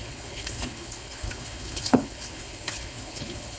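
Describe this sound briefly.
Wooden spatula stirring chunks of pork in water in a nonstick pan: soft scrapes and light clicks over a steady low hiss.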